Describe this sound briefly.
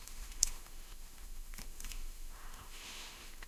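Close-miked chewing of chicken poutine: soft, wet mouth sounds and swallowing, with sharp clicks now and then.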